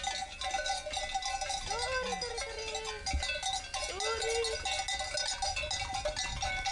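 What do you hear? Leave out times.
A herd of goats with bells on.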